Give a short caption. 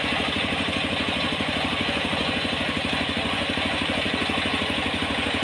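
Circular saw blade ripping a split wadang log into boards, a steady hissing whine, driven by a belt from a single-cylinder diesel engine that runs at a constant even chug underneath.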